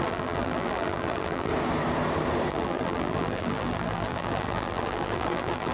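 Steady running noise inside a Montreal Metro MPM-10 Azur train moving between stations on rubber tyres: a loud, even rumble with a few faint steady hum tones under it.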